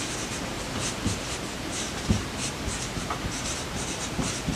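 Marker pen writing on a whiteboard: faint squeaks and scratches in short, irregular strokes as the letters are written out, with a soft knock a little over two seconds in.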